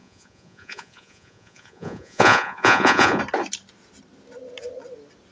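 Plastic toy train parts being handled: a few small clicks, then a loud scraping, crunching rattle about one and a half seconds in that lasts a little over a second.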